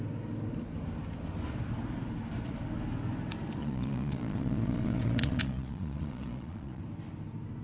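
A low rumble swells to a peak a little past the middle and then eases off. A few light, sharp clicks of a precision screwdriver on the phone's small screws sound over it.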